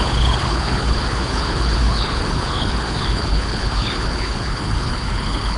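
Outdoor ambience dominated by a steady high-pitched insect drone, with a few short, faint bird chirps scattered through it and a low rumble underneath.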